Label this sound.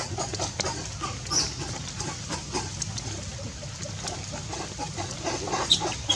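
bird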